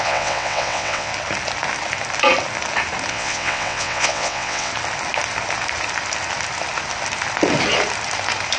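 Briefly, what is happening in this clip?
Stuffed paratha frying in ghee on a hot tawa, a steady fine sizzle.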